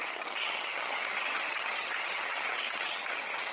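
Audience applauding: many people clapping together, a dense, steady patter of claps.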